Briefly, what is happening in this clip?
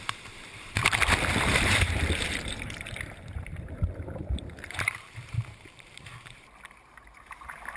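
Breaking surf and churning white water rushing and splashing around a kayak's bow, with wind buffeting the microphone.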